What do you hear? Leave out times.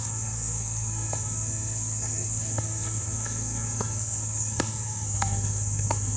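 Pickleball paddles striking the hard plastic ball in a rally.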